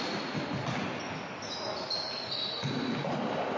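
Athletic shoes squeaking and footfalls knocking on a sports-hall court floor as players run and cut during play, with echo from the large hall. The squeaks are short and high-pitched and come many times.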